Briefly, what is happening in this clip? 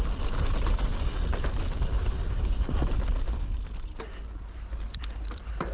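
Mountain bike riding down a dirt downhill trail: a steady rumble with scattered rattles and clicks from the bike.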